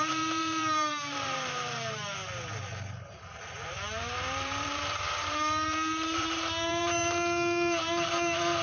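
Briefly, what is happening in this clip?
Small electric motor in a homemade PVC submarine motor housing, running a propeller under water and whining as its speed is varied.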